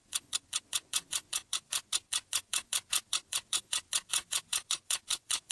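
Fast, even clock-like ticking, about five ticks a second, growing steadily louder.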